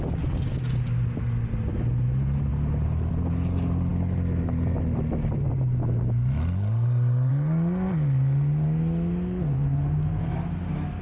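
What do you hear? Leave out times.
Several cars pulling away one after another, their engines revving and accelerating hard, the pitch climbing and dropping repeatedly through the gears. Among them are a white Ford Mustang and a dark Honda Civic sedan.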